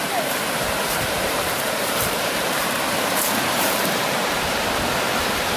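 Swift river rushing over rocks: a steady, even rush of churning white water.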